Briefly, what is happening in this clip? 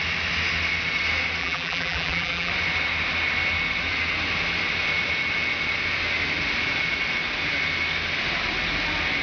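Model trains running on a layout: a steady whirring hiss of metal wheels rolling on the rails and small electric motors.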